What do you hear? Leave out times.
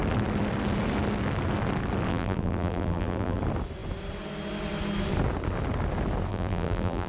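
Multirotor drone's electric motors and propellers humming, their pitch rising and falling as the throttle changes, with wind buffeting the microphone.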